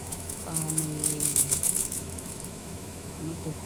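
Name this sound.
whisk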